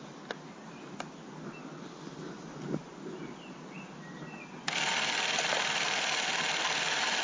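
Bell and Howell cine camera running film: its mechanism whirs steadily for about two and a half seconds, starting about four and a half seconds in and stopping abruptly with a click. Two light clicks come from handling about half a second in.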